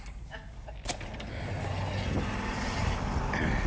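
A sharp click about a second in, then the steady rumble and hiss of road traffic, which grows louder and stays.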